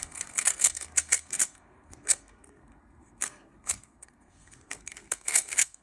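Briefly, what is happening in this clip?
Yulong V2 Magnetic speedcube being turned by hand: quick runs of sharp plastic clicks and clacks from the layer turns, with short pauses between the runs. The longest run comes first.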